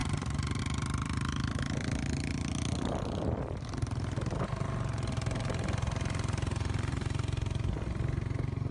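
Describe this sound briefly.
Royal Enfield motorcycle running steadily while ridden along a rough dirt road.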